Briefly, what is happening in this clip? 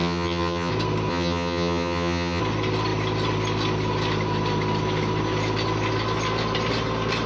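Tractor's diesel engine running steadily, driving a tractor-mounted post-hole auger boring into soil, with a thin steady whine over the engine note.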